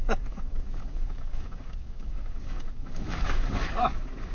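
Pickup truck driving over a rocky dirt road, heard from inside the cab: a steady low rumble of engine and tyres on rough ground, with a few brief murmurs of voice about three to four seconds in.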